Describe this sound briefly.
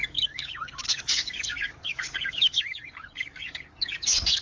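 Budgerigars chattering and warbling in a dense, unbroken stream of quick chirps, clicks and sharp squawks: the busy flock chatter played to caged budgies to encourage breeding.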